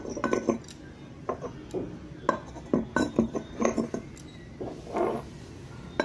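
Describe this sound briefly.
Terracotta kulhad cup and clay diya lamps knocking, clinking and scraping against one another as they are handled and a diya is nested inside the cup: a run of short irregular knocks with louder clusters.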